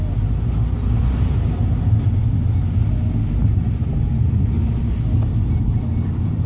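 Steady low rumble of a car driving at road speed, heard from inside the cabin: engine and tyre noise on the road surface.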